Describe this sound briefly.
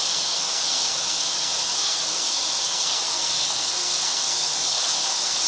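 Steady summer woodland insect chorus: a continuous high-pitched hiss that holds unchanged throughout.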